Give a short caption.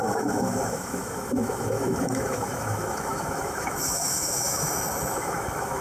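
Underwater sound of scuba regulator breathing.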